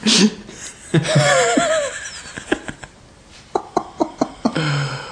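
Two men laughing in several bursts: a breathy laugh, a longer wavering one, then a run of short quick laughs about three and a half seconds in.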